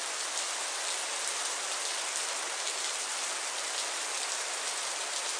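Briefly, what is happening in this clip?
Heavy rain falling steadily: an even, dense hiss of drops.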